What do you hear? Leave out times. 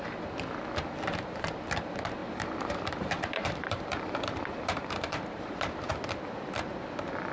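Kitten's claws scratching and catching on a sisal-rope scratching post.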